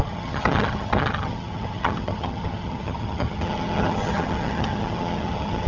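A steady low mechanical hum, with a few knocks and clatters in the first second or so.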